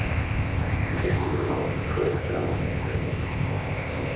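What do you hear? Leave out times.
Bus driving at road speed, heard from inside the cabin: a steady low drone of engine and road noise.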